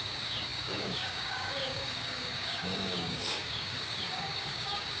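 Insects droning steadily at a high pitch, with short falling chirps repeating about every half second over the drone and one brief click midway.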